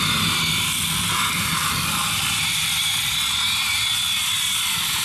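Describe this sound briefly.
Battery-powered tin bump-and-go police jeep toy made by Daiya.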